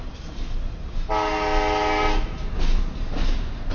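A train's air horn sounds one multi-tone chord blast of about a second, over the low rumble of a passing double-stack intermodal train, whose wheels click over the rail joints near the end.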